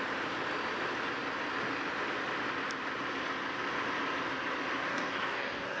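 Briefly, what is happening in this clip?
Peterbilt semi truck's diesel engine idling steadily, heard up close, with a few brief high-pitched ticks.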